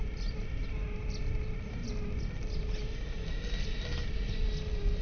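Electric motor and drivetrain of a 1/10 scale RC crawler whining steadily as it crawls over grass, with birds chirping in short high calls.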